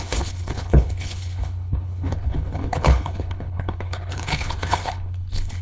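A cardboard trading-card box of 2013 Topps Finest football being opened by hand, and its foil card packs handled: crinkling and tearing of cardboard and wrapper, with two sharp clicks about half a second in and about two and a half seconds in, and a louder rustle near the end.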